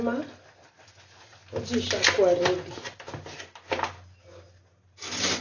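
A few untranscribed spoken words, then, near the end, a short loud rasp of a plastic pouch of baobab fruit powder being opened.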